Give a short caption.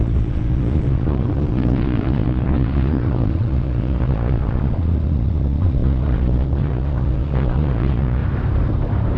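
A KTM 450 EXC-F's single-cylinder four-stroke engine running steadily under way, its note shifting with throttle, with wind rushing over the microphone.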